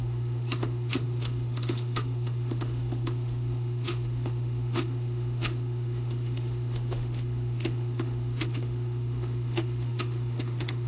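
Irregular small metallic clicks and taps of a screwdriver working the terminal screws on an AC unit's contactor, disconnecting the compressor leads, over a steady low electrical hum.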